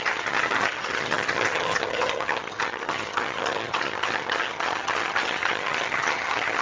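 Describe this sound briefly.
An audience applauding, many hands clapping steadily and evenly.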